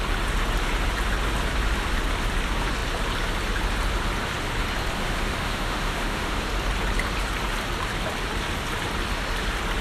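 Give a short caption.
Steady hiss of water.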